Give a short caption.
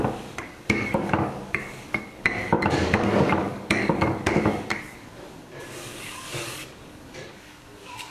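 Wooden rolling pin knocking and rolling over dough on a floured wooden board.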